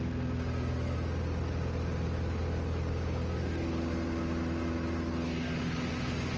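Engine of a small high-wing propeller plane droning steadily, heard from inside the cabin during the climb. A hissier rush builds about five seconds in.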